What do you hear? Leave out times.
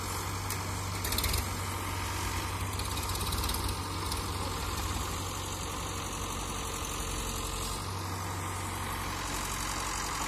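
Diesel engines running steadily: a Hitachi tracked excavator working close by, with a Sonalika tractor idling at its trolley.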